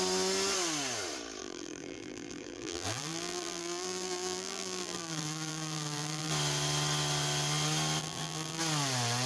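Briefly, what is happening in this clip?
Gas chainsaw cutting into a large log. The engine runs near full throttle and its pitch sags and recovers again and again as the chain bites into the wood.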